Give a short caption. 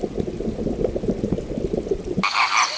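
A low rumbling water noise.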